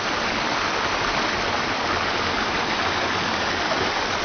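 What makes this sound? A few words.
flowing water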